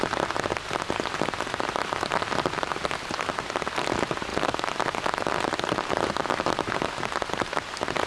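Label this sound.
rain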